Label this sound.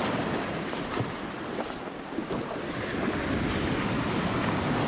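ocean waves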